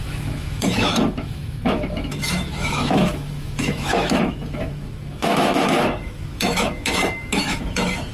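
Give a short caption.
Flat metal spatula scraping and knocking against a metal kadai as masala-coated cauliflower pieces are stirred and tossed, in irregular strokes, with frying sizzle underneath.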